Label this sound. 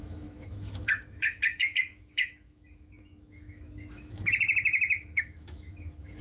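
bulbul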